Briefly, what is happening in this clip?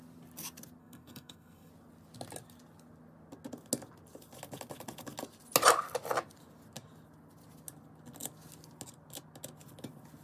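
Screwdriver and gloved hands working the screw of a metal cord clamp on a circular saw's plastic handle housing: irregular small clicks and scrapes, with a few sharper knocks. A steady low hum runs underneath.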